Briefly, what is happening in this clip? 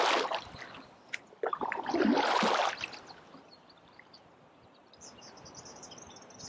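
Kayak paddle strokes in the water.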